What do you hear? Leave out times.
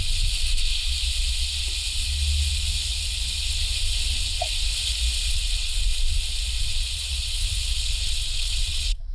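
Chunks of meat sizzling in hot fat in a wide steel pan over a wood fire: a steady high hiss, with a low rumble underneath.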